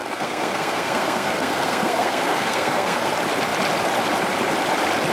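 Fast-flowing river running over shallow rapids: a steady, even rush of water that fades in over the first second.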